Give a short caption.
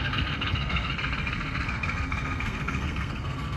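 HO scale model train, an Athearn Genesis Rio Grande ALCO 4-6-6-4 Challenger steam locomotive hauling freight cars, rolling past on the layout track.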